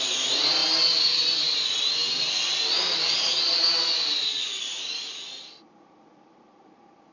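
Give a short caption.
SAN HUAN SH5W toy quadcopter's electric motors and propellers whining at a high pitch, the pitch wavering up and down as the throttle changes.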